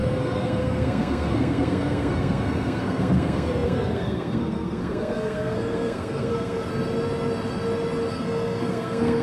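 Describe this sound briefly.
Electric VNA man-up truck's hydraulic lift motor and pump whining steadily as the operator cab is raised up the mast.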